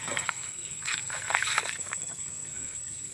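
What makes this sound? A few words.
wading footsteps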